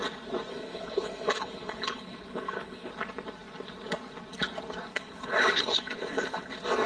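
Close-miked eating sounds: chewing with small wet mouth clicks, the crackle of crisp lettuce leaves being wrapped around a piece of meat, and a louder crunchy bite into the lettuce wrap about five and a half seconds in.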